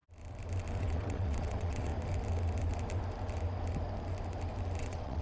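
Steady wind rumble on a bicycle camera's microphone while riding along a road, with traffic noise and faint rattling ticks from the bike.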